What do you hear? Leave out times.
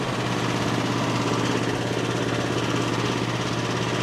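Small gasoline engine of a Frontier OS23 portable bandsawmill running steadily.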